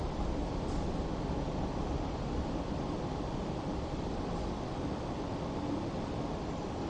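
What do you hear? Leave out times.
Cabin noise of a Hong Kong Light Rail Phase 5 light rail vehicle running into its terminus platform: a steady low rumble of wheels on rail.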